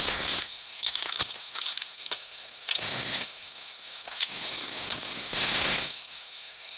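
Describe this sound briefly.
Sandpaper rubbed by hand over a fibreglass duct: long stretches of scraping.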